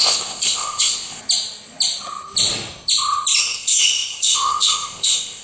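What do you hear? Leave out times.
Rhythmic animal chirping.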